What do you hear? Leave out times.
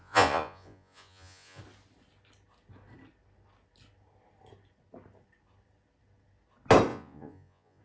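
A person eating with his hand: soft chewing and mouth noises and a sip of vegetable broth from a glass bowl.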